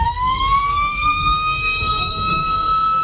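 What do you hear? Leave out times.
A high whine from a shipboard Mk 49 RAM missile launcher.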